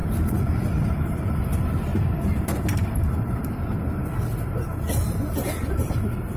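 Narrow-gauge toy train running along its track, heard from an open carriage doorway: a steady low rumble and rattle with a few sharp clicks, and voices murmuring in the background.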